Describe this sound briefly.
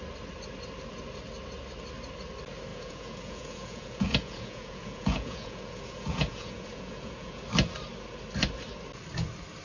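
A knife slicing a jalapeño on a cutting board.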